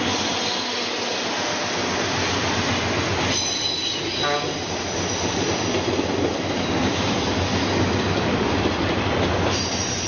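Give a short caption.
Alco RS-3 diesel locomotive and its passenger coaches passing close by, the engine running and the wheels clattering over the rails.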